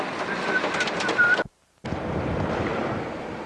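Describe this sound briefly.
Steady wind and rain noise on a camcorder microphone.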